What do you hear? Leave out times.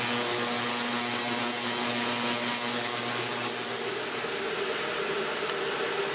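Benchtop ultrasonic cleaner running with a silver pendant in its water, Simple Green and ammonia bath: a steady loud hiss over a buzzing hum.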